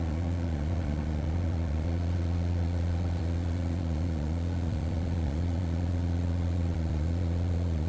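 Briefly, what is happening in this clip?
Steady drone of a light propeller airplane's engine and propeller heard from inside the cabin.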